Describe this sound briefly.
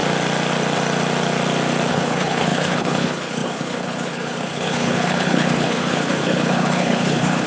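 Snow blower's small single-cylinder engine running steadily at speed, just after starting.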